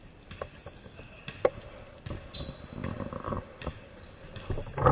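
Basketball being dribbled on a hardwood gym floor, sharp bounces about once a second, with sneakers squeaking on the court; one short high squeak about two and a half seconds in.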